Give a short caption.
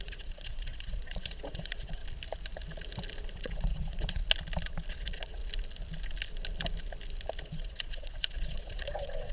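Underwater water noise heard by a GoPro while snorkeling.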